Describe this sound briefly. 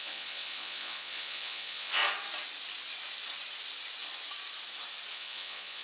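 Diced russet potatoes sizzling in bacon fat, oil and butter on the hot steel plate of a Camp Chef FTG600 flat-top griddle, a steady frying hiss. Now and then a metal utensil clicks and scrapes on the griddle as the potatoes are pushed about.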